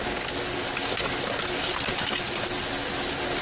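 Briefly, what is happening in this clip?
Power-supply cables and plastic connectors being handled inside a computer case.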